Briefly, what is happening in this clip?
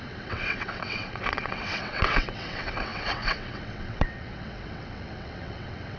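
Steady rushing noise of an airliner cabin.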